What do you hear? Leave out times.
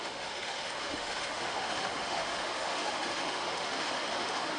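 MTH Premier O-gauge model train, a PRR Atlantic steam locomotive with 70-foot passenger cars, rolling past on the track with a steady rolling noise and light clicking of wheels over the rails.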